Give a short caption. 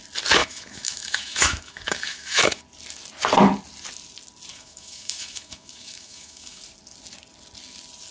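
Hands squishing, stretching and pulling apart slime, including a green slime packed with foam beads, giving irregular sticky crackles, pops and snaps.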